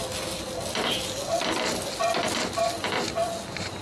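Dosa sizzling faintly on a hot tawa while fingers rub butter over its surface, with a few soft scuffs.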